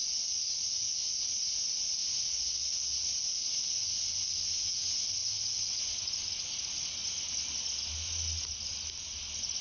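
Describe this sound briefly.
A flock of chimney swifts gathering to roost, giving a continuous high-pitched twittering chatter of many overlapping calls.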